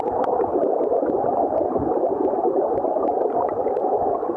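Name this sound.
waterfall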